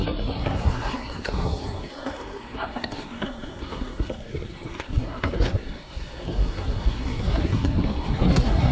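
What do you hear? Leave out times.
Mountain bike rolling fast down a dry dirt trail: steady tyre noise on dirt with wind rumbling on the microphone, and sharp clacks and knocks as the bike rattles over bumps.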